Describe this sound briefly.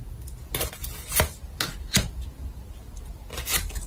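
Tarot cards being laid down one by one and slid into place on a mirrored glass tabletop: a string of faint, irregularly spaced taps and brushes.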